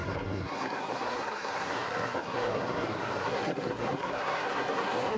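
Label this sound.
freight train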